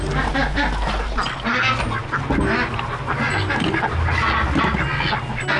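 Domestic ducks quacking repeatedly, many short calls one after another.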